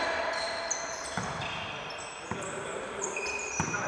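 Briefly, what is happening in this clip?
Futsal ball being kicked and bouncing on a sports-hall floor, with sharp hits ringing out in the hall's echo, and players calling out to one another.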